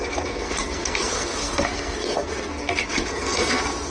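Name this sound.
frying meat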